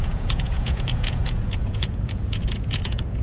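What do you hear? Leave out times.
Hand screwdriver driving a screw into the plastic dash panel of an old Yamaha motorcycle: runs of small rapid clicks with a few louder knocks, over a steady low rumble.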